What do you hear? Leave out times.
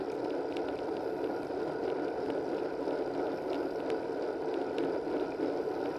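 Steady rushing noise of a bicycle riding on a road, picked up by a camera mounted low on the bike.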